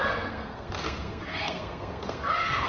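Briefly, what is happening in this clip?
Badminton rally on an indoor court: sharp racket strikes on the shuttlecock, shoes squeaking on the court floor, and a thud as a player goes down onto the court near the net. The hall echoes.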